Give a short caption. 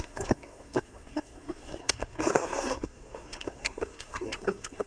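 Close-miked eating of spicy rice noodles in broth.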